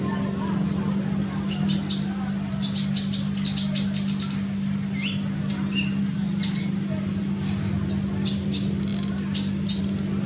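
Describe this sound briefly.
Olive-backed sunbird calling: clusters of quick, high, thin chirps and short trills. A steady low hum runs underneath.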